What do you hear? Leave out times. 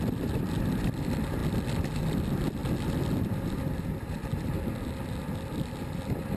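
Loud wind rush buffeting an action camera's microphone while riding a road bicycle at speed, a steady low rumble that flutters throughout.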